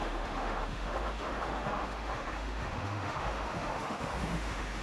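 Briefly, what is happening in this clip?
Vehicle driving along a rain-soaked road: a steady rush of tyres on wet tarmac and moving air, over a low rumble.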